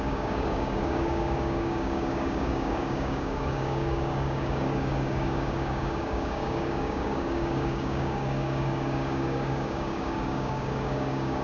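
New York City subway station ambience: a steady low mechanical drone with a few held hum tones over a rumbling noise bed. The hum tones fade briefly a couple of times and then return.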